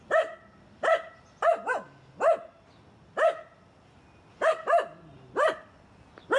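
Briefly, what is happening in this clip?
Finnish Spitz barking at birds in a tree.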